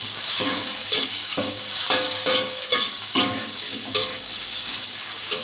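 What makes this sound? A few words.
frying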